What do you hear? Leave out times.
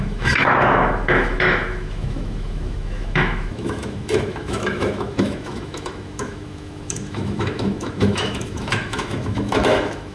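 Pressed-steel toy bulldozer body, plastic track wheels and rubber tracks knocking, clinking and scraping on a wooden bench as the rusty toy is taken apart by hand. The sounds come in irregular bursts, some sharp knocks among them, with quieter handling between.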